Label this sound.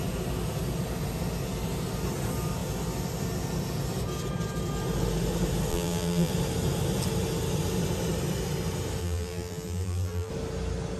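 laser cutter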